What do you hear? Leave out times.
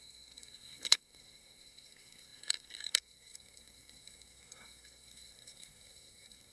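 Sharp clicks and knocks picked up underwater by a fishing camera's sealed housing while whiting bite at the bait on the short leader in front of it.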